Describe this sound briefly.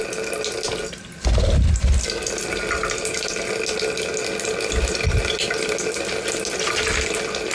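Tap running steadily into a bathroom sink.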